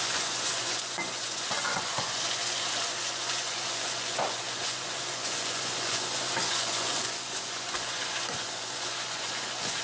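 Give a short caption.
Ground chicken, cabbage and mixed vegetables sizzling as they stir-fry in a nonstick wok, turned over and over with a wooden spatula. Frequent sharp knocks of the spatula against the pan sound over the steady sizzle.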